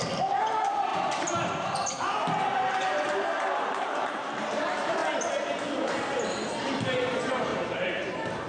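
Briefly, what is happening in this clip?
Live futsal game sound in a large, echoing sports hall: the ball kicked and bouncing on the wooden court, with players' shouted calls throughout.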